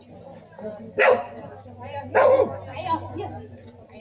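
A dog barking twice, loud and sharp, with a softer third bark shortly after.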